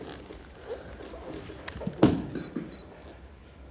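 Barefoot dancers rolling and sliding over each other on a stage floor: soft rubs, small clicks and squeaks of skin and clothing on the floor, with one louder, sharper squeak a little over two seconds in.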